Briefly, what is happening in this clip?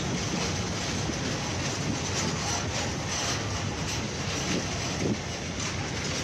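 Goods train of open steel wagons running close by on a steel truss bridge: a loud, steady rattle and rumble of wheels on rails.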